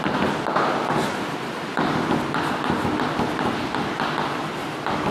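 Chalk writing on a chalkboard: a string of sharp, irregular taps, about two a second, as the chalk strokes land on the board.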